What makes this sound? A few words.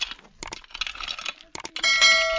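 hoe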